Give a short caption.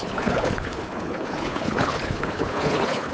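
Small mountain creek running over rocks and riffles, a steady rush of water.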